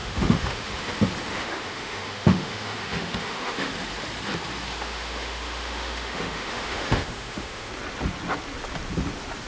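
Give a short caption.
Grizzly bear battering a Toter Bear Tough plastic wheeled trash cart: irregular hollow knocks, thumps and scrapes of plastic as the bear paws, pushes and rolls it, over the steady rush of a waterfall.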